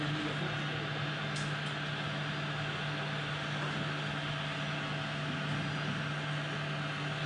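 Steady mechanical drone of the radio-controlled excavator and model trucks at work, with a constant low hum beneath it.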